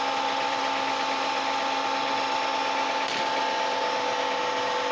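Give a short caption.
Liebherr WS1 CNC gear shaper running as it cuts an internal gear: a steady machine whine over the fast, even stroking of the reciprocating cutter.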